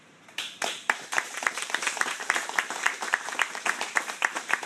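Small group applauding, starting about half a second in, with one nearby pair of hands clapping loudly and evenly at about three to four claps a second above the rest.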